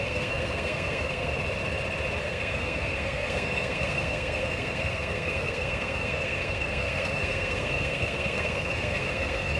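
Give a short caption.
A pair of BR Class 20 diesel locomotives idling at a standstill.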